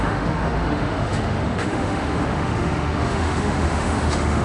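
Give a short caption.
Road traffic, with a London double-decker bus passing close by.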